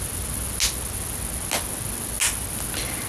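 Four short, sharp clicks, each under a second after the last, the final one loudest, over faint room tone.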